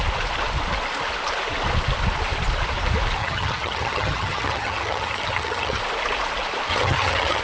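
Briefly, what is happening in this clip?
Steady rushing outdoor noise with repeated low rumbles of wind on the microphone.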